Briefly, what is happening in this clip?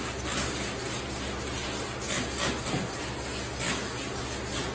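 Short, irregular rubbing and hissing strokes as a hand wipes over the bare wooden desktop, over a steady low hum.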